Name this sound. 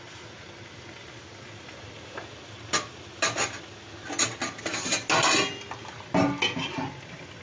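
kitchen utensils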